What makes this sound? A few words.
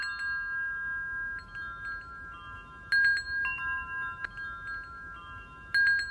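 wind chimes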